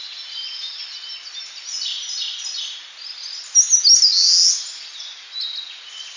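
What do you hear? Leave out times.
Birds singing.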